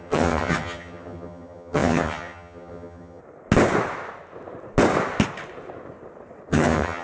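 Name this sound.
fireworks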